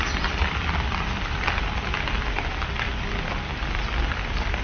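Steady rain falling, with many small drops pattering, over a low rumble.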